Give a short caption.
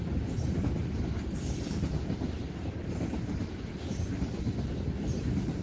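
Freight train of tank cars rolling past at close range: steady rumble and clatter of steel wheels on the rails, with several brief high-pitched wheel squeals.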